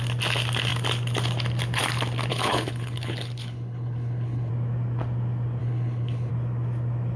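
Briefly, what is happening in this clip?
Bowman Draft trading-card pack's foil wrapper crinkling and tearing as it is torn open by hand.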